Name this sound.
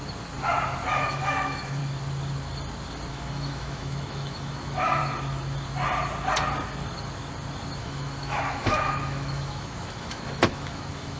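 dog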